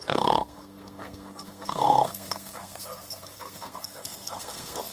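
A dog panting, with two short loud calls from the dog about a second and a half apart near the start.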